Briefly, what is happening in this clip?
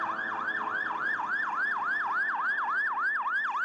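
Emergency vehicle sirens: a slow wail rising and falling.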